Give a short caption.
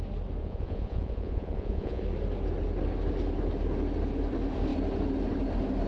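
EMD diesel-electric locomotives in a run of scenes. First a locomotive engine runs with a low rumble.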